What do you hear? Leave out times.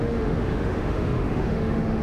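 Suzuki Hayabusa's inline-four engine running steadily at highway cruising speed over heavy wind and road noise.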